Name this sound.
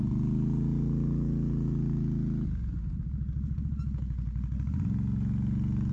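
ATV engine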